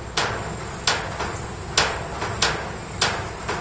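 Steady high-pitched drone of insects, with a sharp click repeating about every two-thirds of a second.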